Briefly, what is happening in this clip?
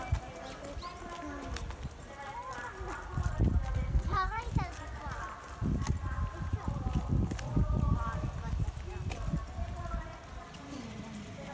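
People talking as they walk.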